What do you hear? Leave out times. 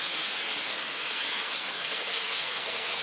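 HO scale model freight trains running on track, with a steady rushing noise of the cars' wheels rolling on the rails.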